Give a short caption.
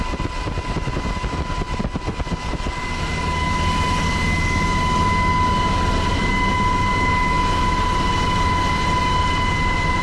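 HH-60 Black Hawk helicopter heard from inside its open cabin door.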